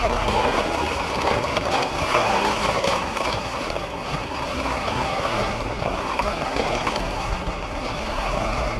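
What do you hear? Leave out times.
Heavy rain pouring down in a steady hiss during a thunderstorm.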